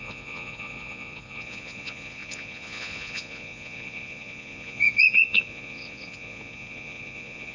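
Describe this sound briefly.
Eagle calling.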